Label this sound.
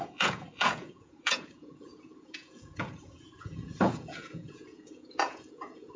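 hammer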